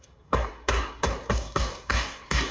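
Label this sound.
cordless drill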